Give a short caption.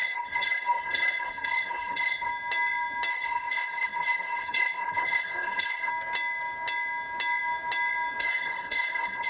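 Level crossing warning bell ringing in a fast, steady, even rhythm at a half-barrier crossing, the signal that a train is approaching. A train is approaching faintly beneath it.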